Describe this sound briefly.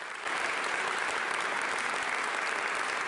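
Audience applauding.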